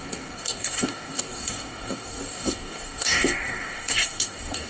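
A fork mashing boiled potatoes in a metal bowl: irregular clicks and scrapes of the tines against the metal, with one louder clink a little past three seconds in that rings briefly.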